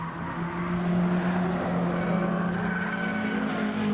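A car driven hard on a race circuit, approaching and passing close by. The engine noise builds about a second in and stays loud, its note stepping up in pitch.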